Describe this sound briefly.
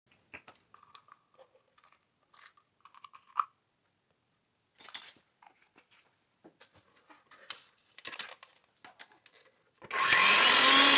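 A few faint clicks and taps.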